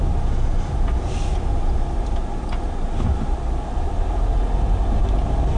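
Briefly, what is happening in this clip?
Car cabin noise while driving: steady low road and engine rumble.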